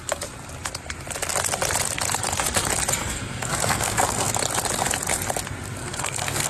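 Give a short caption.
A car tyre rolling slowly over a pile of plastic spring clothes pegs, which crackle and snap under its weight over the low rumble of the car.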